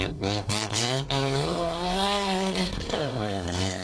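Modified rally car engine revving hard on a dirt course: quick surges of revs that rise and break in the first second or so, then a longer pull held high that falls away a little after three seconds in.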